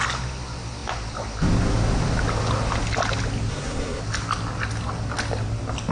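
Shallow river water splashing and sloshing around a wader's rubber boots, with scattered short knocks and splashes as he handles a bamboo pole, over a steady low hum.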